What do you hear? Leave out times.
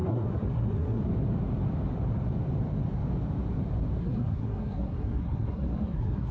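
Jet airliner's engines rumbling as it climbs away after takeoff, a deep steady roar that grows duller and slightly quieter as the plane recedes.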